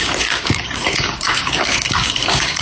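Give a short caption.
Bulldog chewing raw meat held out to it by hand: continuous smacking and crunching, a dense run of quick clicks.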